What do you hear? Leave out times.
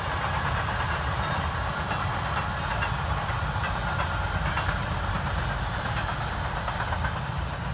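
Freight train of covered hopper grain cars rolling past, giving a steady rumble of wheels on rails.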